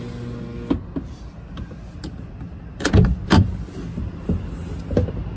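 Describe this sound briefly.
2022 Toyota Corolla Cross driver's power window motor running in one-touch auto mode.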